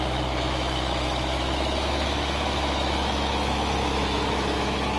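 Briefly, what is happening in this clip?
Diesel tractor engine running hard, straining to pull a trolley heavily loaded with sugarcane, steady and low throughout.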